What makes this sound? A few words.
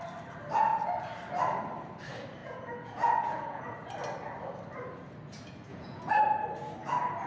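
dog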